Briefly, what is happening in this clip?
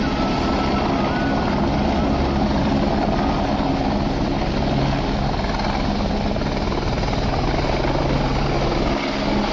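Single-rotor helicopter running loud and steady with its main rotor turning.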